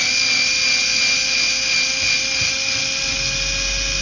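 Cocraft cordless screwdriver motor running at a steady high-pitched whine while it unscrews the brake pin from a plastic stroller wheel housing.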